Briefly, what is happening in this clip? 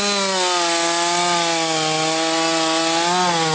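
Gas chainsaw cutting through a large log.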